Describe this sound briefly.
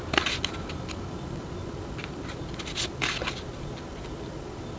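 Photocards and a card sleeve being handled: scattered short scrapes, taps and rustles of card against card and fingernails.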